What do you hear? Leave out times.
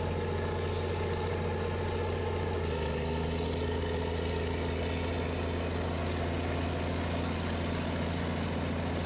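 Komatsu D60-E crawler bulldozer's diesel engine running steadily as the machine pushes dirt with its blade.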